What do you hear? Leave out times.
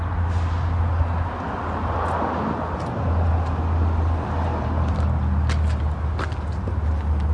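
Footsteps on a gravel lot.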